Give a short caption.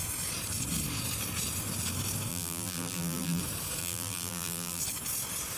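Oxy-fuel cutting torch hissing steadily as its flame cuts into the metal hub of a gear.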